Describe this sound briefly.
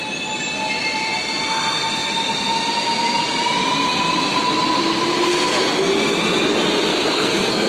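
Renfe Cercanías electric commuter train pulling out of an underground station.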